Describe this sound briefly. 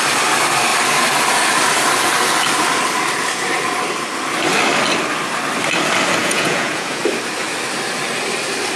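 Model trains running on sectional track: the steady whirr of locomotive motors and the running noise of wheels on rail, swelling as trains pass close by.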